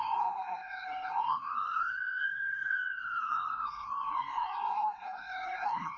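Emergency vehicle siren wailing. Its pitch slides slowly down and then sweeps quickly back up, about a second in and again near the end.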